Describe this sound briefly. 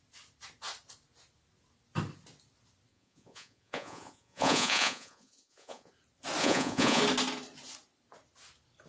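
Scattered clinks and knocks of metal tools and parts against a Fordomatic two-speed automatic transmission case on a cardboard-covered cart.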